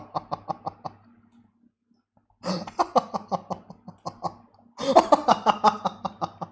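A man laughing hard in rapid repeated bursts, partly behind his hand. A first bout dies away about a second in, then after a short gap come two more bouts.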